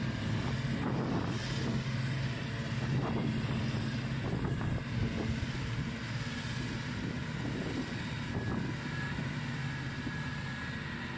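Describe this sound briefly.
Claas Jaguar self-propelled forage harvester at work chopping grass, its engine and chopper running with a loud, steady drone and a rushing noise of crop being blown through the spout, and a tractor engine running alongside. The sound eases slightly in the later part as the harvester turns away.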